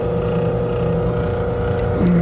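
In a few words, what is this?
spray can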